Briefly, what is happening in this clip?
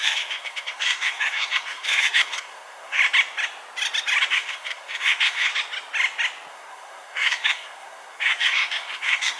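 Acorn woodpecker calling.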